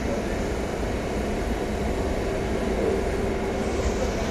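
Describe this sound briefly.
Steady hum and rumble of a stationary TCDD HT80101 high-speed train (Siemens Velaro TR) standing at the platform, its on-board equipment running while it waits to depart.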